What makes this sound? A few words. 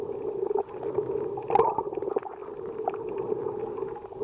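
water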